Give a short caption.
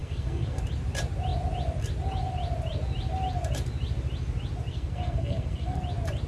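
Birds calling over and over in short cooing notes.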